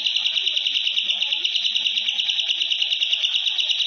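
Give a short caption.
Caged male green leafbird (cucak ijo) singing.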